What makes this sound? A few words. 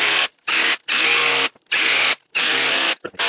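impact driver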